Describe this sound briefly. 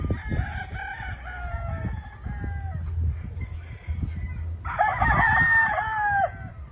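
Several gamefowl roosters crowing one after another, some crows overlapping.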